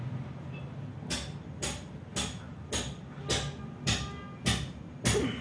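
Steady, evenly spaced ticking, a little under two sharp ticks a second, starting about a second in, each tick followed by a short ring.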